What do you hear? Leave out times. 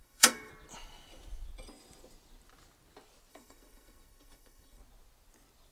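A metal hand tool clanking against metal parts of a garden tractor.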